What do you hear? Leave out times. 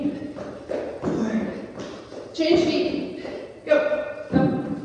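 Sneakers thumping and tapping on a plastic aerobic step platform in quick, uneven step-ups and step-downs.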